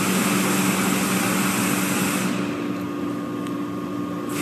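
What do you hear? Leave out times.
Water spray hissing in a truck wash bay over a steady low machine hum.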